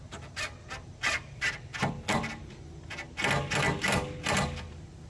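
Cordless impact driver pulsed in a dozen or so short bursts, the loudest four coming in quick succession past the middle, gently snugging the lift glass hinge fasteners home without overtightening.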